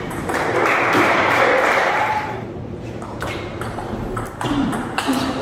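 Table tennis ball clicking sharply off bats and table in a rally, the hits about half a second apart. About half a second in, a louder stretch of rushing noise lasts about two seconds.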